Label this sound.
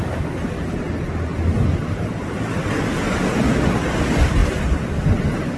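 sea waves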